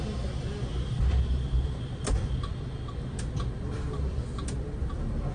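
Inside a Solaris Urbino 18 IV articulated bus: the engine runs steadily, two heavy thumps come about a second and two seconds in as the doors shut, and then the turn indicator ticks evenly about twice a second.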